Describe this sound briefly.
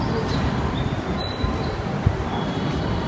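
Station concourse background: a steady low hum and murmur with a few faint clicks and short thin beeps.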